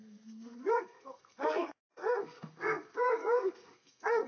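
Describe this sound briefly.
A dog barking repeatedly in quick clusters, about a dozen barks, starting from a low drawn-out note that rises into the first bark.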